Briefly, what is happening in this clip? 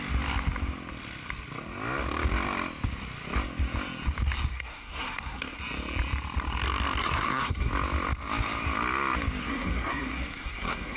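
Yamaha YZ450F motocross bike's single-cylinder four-stroke engine, heard from on board, revving up and falling off again and again as the rider accelerates and shifts around the track, with wind noise over the microphone and occasional knocks from bumps.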